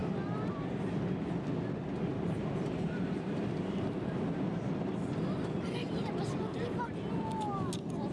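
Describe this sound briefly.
Passenger aircraft cabin noise: a steady low drone with a murmur of voices.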